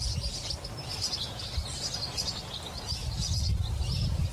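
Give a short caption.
Small birds chirping, short high calls scattered throughout.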